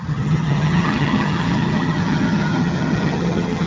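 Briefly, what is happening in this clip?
Kubota rice combine harvester running as it cuts standing rice.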